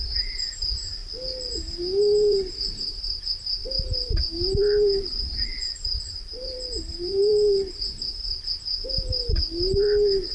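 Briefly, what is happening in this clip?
Black-naped fruit dove calling.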